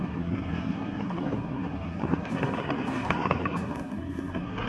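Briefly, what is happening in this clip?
Excavator's diesel engine running steadily while timber cracks and snaps as the machine tears at the base of a wooden grain elevator.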